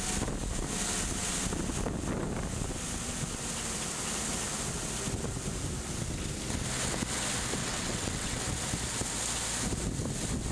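Engine drone of a vehicle on the move in a convoy of GMC CCKW army trucks, with heavy wind buffeting on the microphone.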